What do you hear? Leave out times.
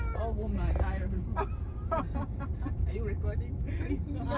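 Steady low road and engine rumble inside a moving car's cabin, with voices talking now and then over it.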